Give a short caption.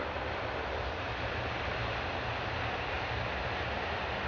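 Jet engines of a Boeing 767-300 airliner running steadily while the aircraft stands still on the ground: a loud, even rushing noise with a steady low drone underneath.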